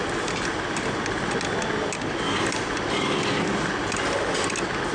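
Steady hum of the switched-on 3D printer, most likely its cooling fans, with scattered light clicks and a brief scraping rub about three seconds in as the auto bed leveling sensor is handled and turned in its mount.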